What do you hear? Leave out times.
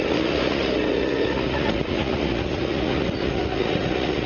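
Racing kart engine heard from on board at racing speed. Its pitch climbs along the straights and drops back each time the driver lifts for a corner, several times over.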